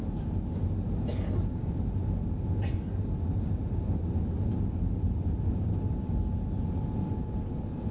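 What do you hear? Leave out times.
Airbus A380's Engine Alliance GP7200 turbofans at takeoff thrust, heard from inside the cabin through the takeoff roll and into the climb: a steady deep rumble with a steady high fan tone running through it.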